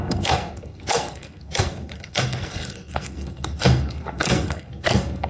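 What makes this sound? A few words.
slime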